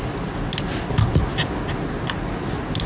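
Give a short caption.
Sparse light clicks and taps.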